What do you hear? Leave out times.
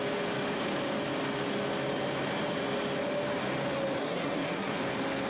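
Dv12 diesel-hydraulic locomotive's engine running steadily with a constant low hum as it hauls a passenger train slowly toward the platform.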